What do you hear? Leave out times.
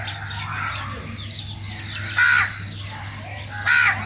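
Common myna calling.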